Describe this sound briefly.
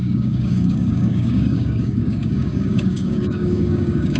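Bus engine and road rumble heard from inside the moving bus's cabin.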